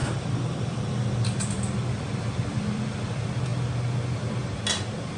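Steady low hum of a kitchen appliance fan, with a few light clicks.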